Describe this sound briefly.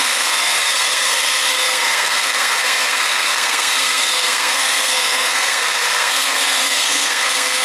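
Wire wheel brush spinning in a drill press, scrubbing a steel part of a vintage Stanley No. 3 bench plane held against it to clean it: a loud, steady, harsh whir.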